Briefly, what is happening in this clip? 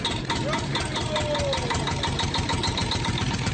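Kitten making a steady, rhythmic rumble close to the microphone, like a small idling engine, without a break.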